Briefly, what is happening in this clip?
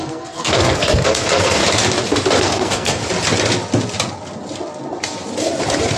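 A flock of teddy pigeons cooing continuously in their loft, with frequent sharp flutters and claps of wings as birds take off and land.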